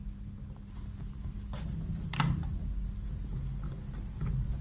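Light metal clicks as a spring-loaded three-jaw timing-pinion puller is worked onto the crankshaft timing pinion of a Triumph Trident T160 engine: two sharp clicks about two seconds in, the second the loudest, then a few faint ticks, over a low steady hum.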